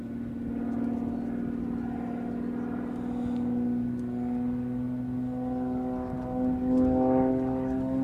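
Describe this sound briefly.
Propeller-driven aerobatic plane flying overhead, its engine and propeller droning steadily.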